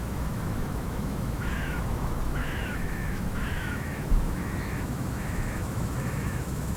Chem. des Tigneux, Chindrieux, France - Dans l'herbe.
Période de sécheresse l'herbe rase est comme du foin il reste quelques criquets, les bruits de la vallée en arrière plan, le clocher de Chindrieux sonne 18h passage d'un avion de tourisme.